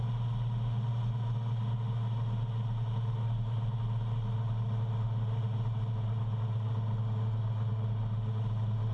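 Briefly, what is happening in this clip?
Suzuki Bandit 650's inline-four engine running steadily at cruising speed, with wind and road noise.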